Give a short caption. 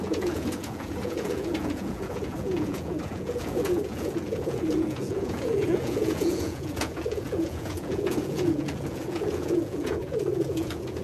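A loft full of domestic pigeons (Pakistani high flyers) cooing together, a dense, continuous overlapping chorus of low coos, with scattered sharp clicks throughout.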